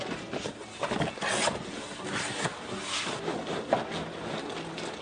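A cardboard LEGO set box and its plastic-wrapped contents being handled: irregular rustling, rubbing and scraping, with a few sharper clicks.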